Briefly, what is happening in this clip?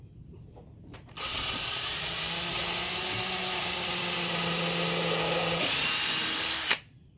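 Ryobi 18V cordless drill boring into a wooden board.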